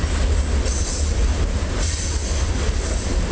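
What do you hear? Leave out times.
Freight train cars rolling past with a steady low rumble.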